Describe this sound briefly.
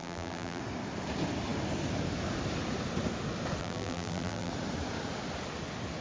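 Ocean surf breaking and washing up the beach, with wind rumbling on the phone's microphone.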